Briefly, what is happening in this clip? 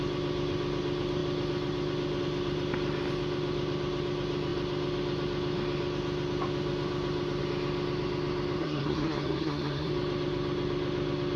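A truck engine idling steadily with an even, unchanging hum.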